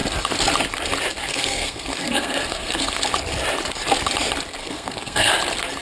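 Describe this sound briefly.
Mountain bike rattling and clattering down a rough dirt trail: tyres on dirt, leaves and rocks.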